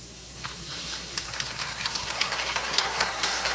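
A quiet pause in a lecture hall: a steady low hum with faint scattered rustles and clicks that grow busier in the second half.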